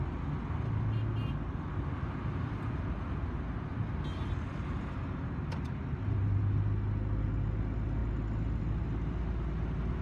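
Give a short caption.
Steady in-cabin road and engine noise of a Mahindra XUV500 cruising on a highway. A low drone swells and fades several times.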